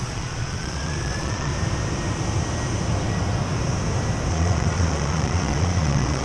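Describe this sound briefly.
Airbus A321 jet engines running, a low rumble that grows steadily louder.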